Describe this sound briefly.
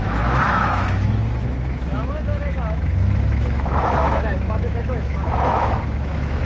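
A car engine running steadily.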